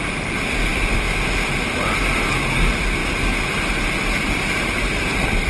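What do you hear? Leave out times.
Whitewater rapids rushing steadily around a kayak running a class 3–4 rapid, heard close up from the boat.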